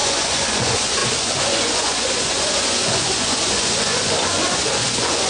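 Pork belly, kimchi and vegetables sizzling on a hot cast-iron cauldron-lid griddle, a steady hiss.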